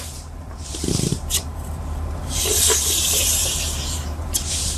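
Chalk scraping along a chalkboard as straight lines are drawn against a wooden set square: a few short scratchy strokes, then one long stroke of about two seconds. A dull knock about a second in, with a few light taps.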